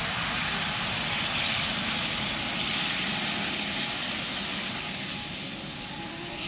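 Boeing 787 Dreamliner's two turbofan engines in reverse thrust on the landing rollout, a loud steady jet noise that eases off over the last couple of seconds as the aircraft slows.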